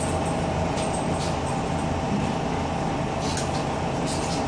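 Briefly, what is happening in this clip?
Steady mechanical hum of a household appliance, with a few light clicks from a fork and a plastic water bottle being handled at the table.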